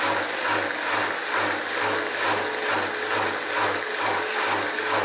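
Bosch front-loading washing machine tumbling its load during a rinse cycle: a rhythmic swish and slosh about twice a second over a steady motor hum.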